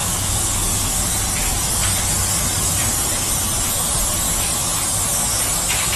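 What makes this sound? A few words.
spray can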